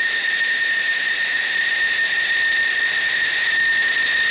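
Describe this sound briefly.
F-14 Tomcat taxiing past on its twin jet engines: a loud, steady high whine over a rush of exhaust.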